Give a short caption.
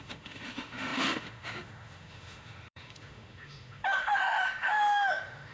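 A rooster crowing.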